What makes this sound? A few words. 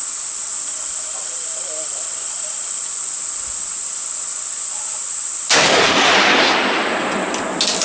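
rifle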